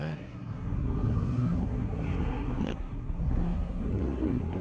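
Car engine running with a steady low rumble as the car rolls slowly along, the pitch wavering a little.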